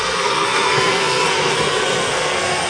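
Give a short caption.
Turbine engine and rotors of a turbine-powered radio-controlled Mi-24 Hind model helicopter.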